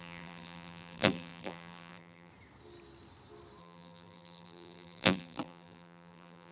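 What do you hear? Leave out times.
Three arrows shot from a traditional wooden bow, each a sharp thump of the bowstring on release.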